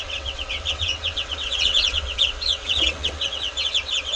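A brood of young Silkie chicks peeping without pause: many short, high, slightly falling peeps, several a second, overlapping.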